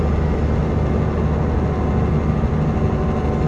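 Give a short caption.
Washing machine wash motor running with a steady hum, turning slowly.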